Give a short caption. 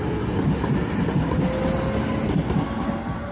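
Light-rail trams passing over a level crossing: an electric motor whine rising in pitch as a tram picks up speed.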